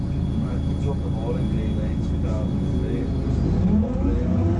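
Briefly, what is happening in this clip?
Interior sound of a Volvo B6LE single-deck bus under way.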